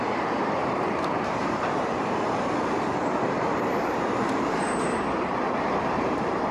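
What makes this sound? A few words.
road traffic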